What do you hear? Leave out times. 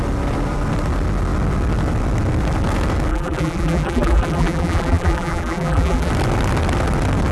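Yamaha MT-15's 155 cc single-cylinder engine running at a steady cruise, heard from the rider's seat under heavy wind noise on the microphone. The rider says the bike's sound has totally changed and it is down on power, which he puts down to an overdue service.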